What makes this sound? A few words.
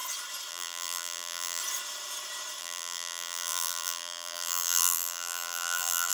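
circular saw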